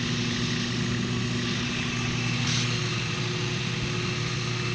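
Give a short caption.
Homemade 2x72 horizontal belt grinder running free with no work on the belt: its 1 horsepower 110-volt electric motor gives a steady hum, with the belt running over the wheels.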